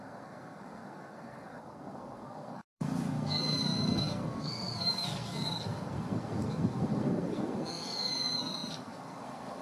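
A bird calling: three long, clear whistled notes, each about a second, the middle one dipping in pitch near its end, over a low background rumble.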